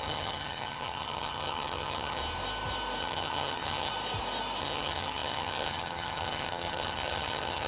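Heat gun blowing steadily, a constant hot-air hiss with a faint motor whine, as it cures the DTF powder adhesive on printed transfer film.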